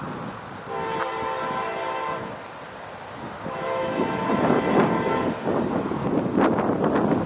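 Approaching freight locomotive's air horn sounding a chord: one long blast about half a second in and a shorter one near the middle. A loud rushing noise follows for about three seconds before dropping away near the end.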